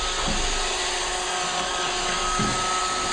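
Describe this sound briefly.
Roomba robot vacuum running steadily with a whirring motor hum and a few steady tones, with several short knocks scattered through.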